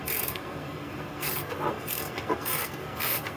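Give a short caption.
Socket ratchet wrench clicking in short, irregular runs as the bolts of a Kohler engine's sheet-metal cooling shroud are turned loose.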